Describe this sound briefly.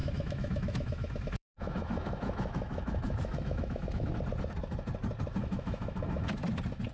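Fishing boat's engine running steadily with a fast, even beat, under men's voices.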